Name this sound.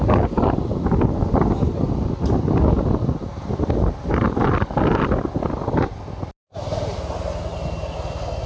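vehicle ride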